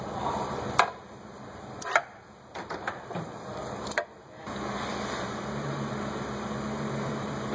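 Socket and wrench knocking against a metal fuel filter cap, a few sharp clicks and taps as the cap is torqued down. About four and a half seconds in, a steady machine hum with a low drone starts suddenly and carries on.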